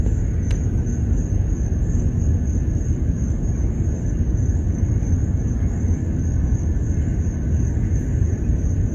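Night insects trilling steadily at one high pitch, over a low background rumble.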